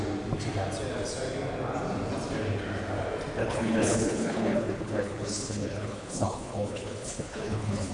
Soundscapes > Indoors
LNDN SOUNDS 010
Some snippets of talking recorded in an art gallery in central London. lots of overlapping echoing voices, mostly indiscernible. Unprocessed sound, captured with a Zoom H6
ambient, english, indoors, london